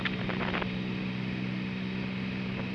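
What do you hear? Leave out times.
Motorcycle engine running steadily on the move.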